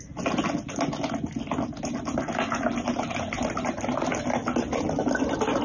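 Water poured from a plastic bottle into a small plastic bottle holding rocks and flower petals: a faint trickle with many small crackles and clicks, starting about half a second in.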